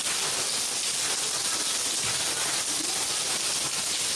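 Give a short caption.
Steady rain falling on a paved courtyard: an even, unbroken hiss.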